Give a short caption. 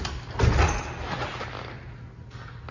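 Stryker Power-PRO XT powered ambulance cot lowering its litter on its battery-powered hydraulic legs.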